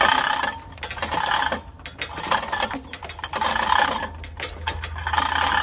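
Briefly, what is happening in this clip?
Manual chain hoist on a gantry being hand-pulled.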